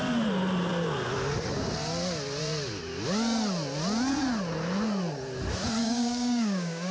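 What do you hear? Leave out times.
FPV freestyle quadcopter's motors and propellers whining.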